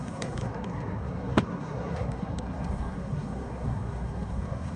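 Steady street traffic noise, with one sharp knock about one and a half seconds in.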